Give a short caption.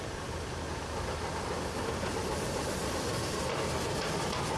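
Steam locomotive 141 TD 740, a French 2-8-2, hissing steam while standing.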